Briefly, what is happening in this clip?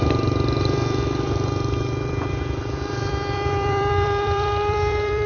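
Steady whine, slowly rising in pitch, from the electric ducted fan of a foam Su-27 RC model jet in flight, over a fading low rumble from a passing motorcycle.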